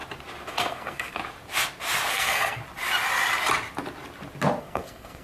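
Cardboard engraving-kit package being opened: boards and paper slide out of the box, with two long rubbing scrapes near the middle and a few light knocks and taps.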